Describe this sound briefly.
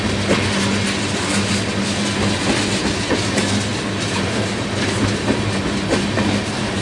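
Oil tank cars of a freight train rolling past, their wheels clicking and rattling over the rail joints over a steady low hum.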